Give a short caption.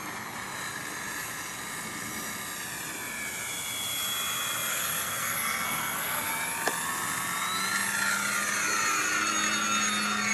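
Aerokinetix Yak 55M Pro radio-controlled aerobatic model plane in flight, its motor and propeller giving a high whine of several tones.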